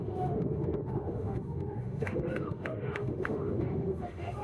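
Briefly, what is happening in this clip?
Distant, indistinct voices of soccer players and spectators calling out, over a steady low rumble of wind on the microphone.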